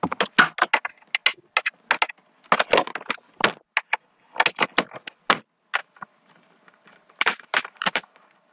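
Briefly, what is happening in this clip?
Typing on a computer keyboard: irregular runs of quick key clicks with short pauses between them.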